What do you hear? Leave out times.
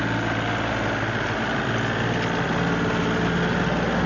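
Kubota compact tractor's diesel engine running steadily under load while pulling a rear rotary tiller through a wet paddy field, a constant low hum with no break.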